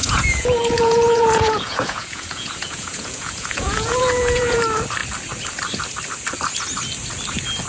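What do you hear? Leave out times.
Cats and rabbits eating together from bowls: steady small wet clicks of chewing and lapping.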